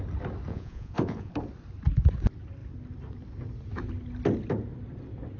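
Kayak paddles dipping and splashing in the water, a stroke every half second to second, with wind rumbling on the microphone.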